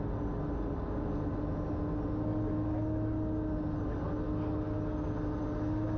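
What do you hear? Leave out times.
Sherp amphibious ATV's diesel engine running steadily as the vehicle drives across lake ice: a constant drone that holds one pitch throughout.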